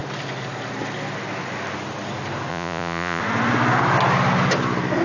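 Road traffic: a passing vehicle's engine grows louder about halfway through and holds, with a few sharp clicks near the end.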